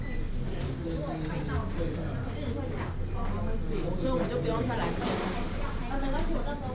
at Post Office
Binaural recordings, Sony PCM D100+ Soundman OKM II